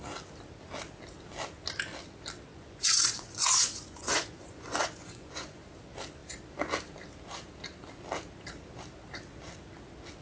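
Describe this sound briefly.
Crisp pumpkin-seed seaweed snacks being bitten and chewed.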